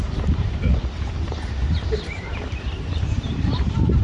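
Footsteps of someone walking on brick paving, heard as irregular low thuds with a low rumble of handling and wind on the microphone.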